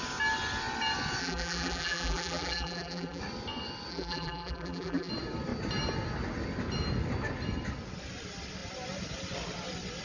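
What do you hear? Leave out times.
Steam locomotive whistle blowing two long blasts, a short one and a final long blast, one steady tone with overtones. After it stops, the train is heard rolling past with the steady noise of its wheels on the rails.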